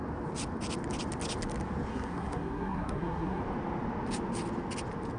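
Shimano Sahara 2500 spinning reel being cranked while jigging, giving two brief runs of quick clicks over a steady low background rumble.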